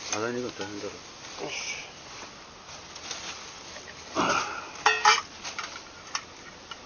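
Clatter and rustle of camp gear and plastic bags being handled and packed up, with a brief distant voice about half a second in. A run of sharp knocks and clicks comes about four and a half seconds in, as the camera is picked up and handled.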